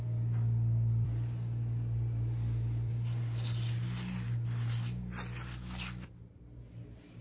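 A spoon stirring and scraping wet concrete mix in a plastic tub, a rough scraping noise that starts a little before halfway and cuts off suddenly, over a steady low hum.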